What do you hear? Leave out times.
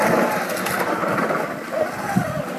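Electric motor of a small 18-volt battery-powered tractor whining steadily as it drives.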